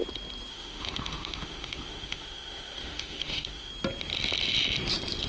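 Hot water poured in a thin stream from a camping kettle into a steel mug, faint.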